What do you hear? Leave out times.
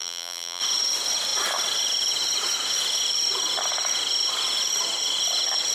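Night chorus of crickets and other insects trilling steadily at several high pitches, with short chirps and clicks scattered through it.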